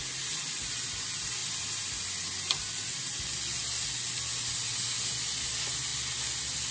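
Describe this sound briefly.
Thinly sliced beef sizzling in a hot frying pan, the sizzle starting as the meat is dropped in, with a few light taps of a wooden utensil as it is stirred.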